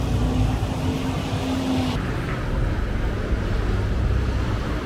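Steady low rumble of street traffic, with a vehicle engine's hum over it for the first half that stops about two seconds in.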